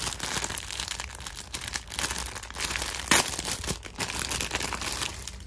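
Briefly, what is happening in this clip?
Clear plastic packaging crinkling and rustling as items in it are handled and unwrapped, with irregular sharp crackles.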